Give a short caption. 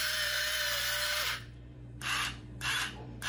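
Battery-powered Forlim electric salt and pepper grinder's motor whirring as it grinds.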